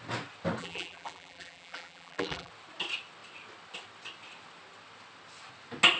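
Scattered clinks and knocks of kitchen utensils against dishes and cookware, with a busier run of clatter about six seconds in.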